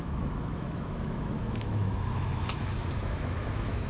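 Steady road traffic from the adjacent street, a low rumble of passing cars and motorbikes that grows a little stronger about halfway through, with a few faint light ticks.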